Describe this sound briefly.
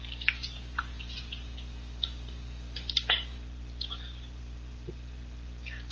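Soft eating sounds of ice cream spooned from a paper cup with a metal spoon: scattered small clicks and scrapes of the spoon in the cup, lip smacks and chewing.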